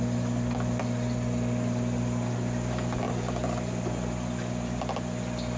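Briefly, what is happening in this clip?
Steady electric hum of an aquarium filter pump.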